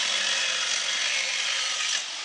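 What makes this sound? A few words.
angle grinder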